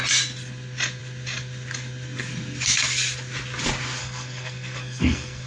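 Lever-type pipe bender being worked on a length of copper pipe to put a slight kick in it. The bender and pipe give scattered metal clicks and creaks, the loudest clack about three seconds in and a duller knock near the end.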